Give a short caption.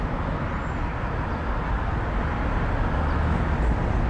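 Outdoor street ambience: traffic noise with a low rumble that slowly swells and fades as vehicles pass, and a few faint short high chirps now and then.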